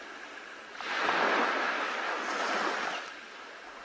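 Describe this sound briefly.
Choppy sea.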